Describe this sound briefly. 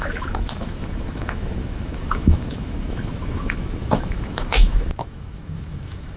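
Small firewood fire crackling, with mussels roasting in their shells among the embers.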